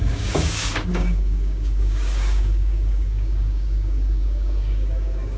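Old-fashioned passenger lift travelling between floors: a steady low rumble sets in about half a second in, after a few clicks, and a sharp click comes near the end.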